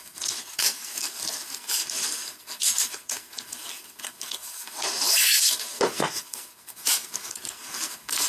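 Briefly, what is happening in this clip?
Plastic latches of an LCD panel's black border frame clicking and snapping as they are prised loose by hand, with scraping and rustling of plastic against the metal frame in between; a few sharper snaps stand out.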